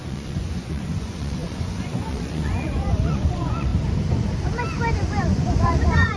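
Wind buffeting the microphone, a steady low rumble. Faint high voices call out in the middle of it.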